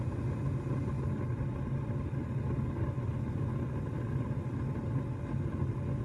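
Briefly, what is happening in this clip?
Gas furnace running with its burners lit: a steady mechanical hum.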